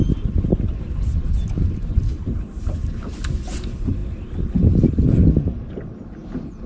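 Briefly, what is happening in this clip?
Wind on the microphone and water lapping against a bass boat's hull, a steady low rumble, with scattered small clicks and knocks of rods and reels on the deck.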